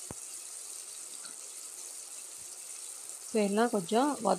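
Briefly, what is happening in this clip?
Onion, tomato and green chilli masala frying in oil in a pressure cooker: a steady, low sizzle.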